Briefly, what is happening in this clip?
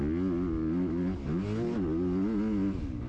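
Honda CRF250RX's single-cylinder four-stroke engine revving up and letting off again and again as the dirt bike is ridden hard, heard up close from on the bike.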